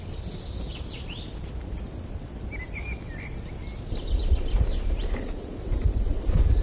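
Small birds chirping and calling in short, sliding notes, over a low rumble that grows louder about halfway through.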